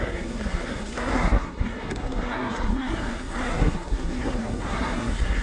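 Wind rumbling over the microphone of a mountain bike descending a trail at speed, with the rider's hard breathing coming in rhythmic hissy swells about once a second.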